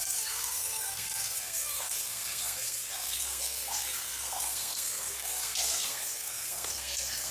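A stream of water pouring onto a dog's head and splashing off its fur onto a concrete floor during a bath, a steady splashing hiss.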